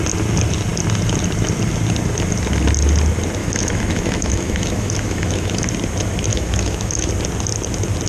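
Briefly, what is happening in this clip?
N-gauge model railway vehicles running: a steady, fine rattle and ticking of small wheels on track with the faint whine of their small electric motors.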